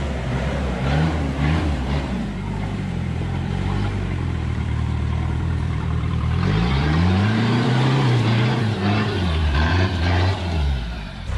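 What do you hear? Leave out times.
Modified Toyota Hilux rock crawler's engine running low and slow.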